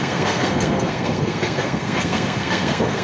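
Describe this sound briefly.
Running noise of a moving passenger train heard from an open coach doorway: wheels clattering over the rail joints with a continuous rushing rumble.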